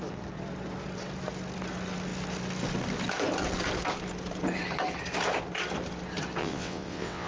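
Knocks and clunks of a dirt bike being pushed up an aluminium loading ramp into a pickup truck bed, several sharp bangs coming close together about halfway through, over a steady low engine-like hum.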